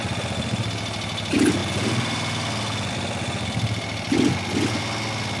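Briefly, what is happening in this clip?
1971 Moto Guzzi Ambassador's V-twin engine idling during a carburettor idle-mixture adjustment.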